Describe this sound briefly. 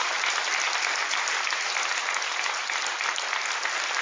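Audience applauding: a steady round of many hands clapping.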